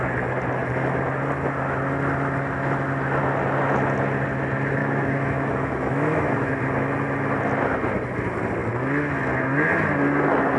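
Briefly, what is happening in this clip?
Ski-Doo snowmobile's 800 H.O. two-stroke twin running under throttle while riding through snow, the revs rising and falling over and over.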